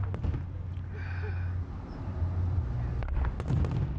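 Fireworks display going off: low rumbling booms of aerial shells bursting, with sharp cracks near the start and a cluster of cracks about three and a half seconds in.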